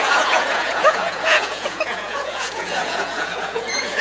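A group of listeners laughing and chuckling together, many short overlapping laughs.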